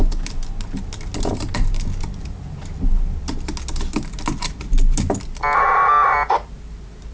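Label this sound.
keyboard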